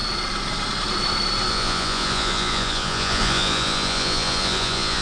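Ford C-Max engine idling with a thin, high whistle over it. The whistle dips in pitch twice, about three seconds in and again near the end. The engine is drawing false air through a cracked hose between the crankcase breather and the intake manifold.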